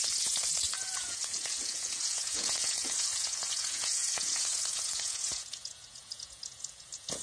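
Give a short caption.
Hot oil sizzling hard in a metal kadai as ingredients hit it: a sudden loud sizzle that eases briefly and picks up again as sliced onions and green chillies fry.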